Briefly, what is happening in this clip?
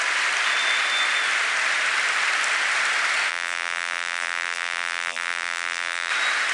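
Large audience in an auditorium applauding steadily: sustained, dense clapping with no speech over it, in response to an announcement.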